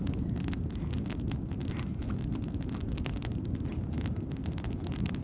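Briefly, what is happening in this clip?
Campfire of stacked branches burning hard: a steady low rush of flames with frequent sharp crackles and pops.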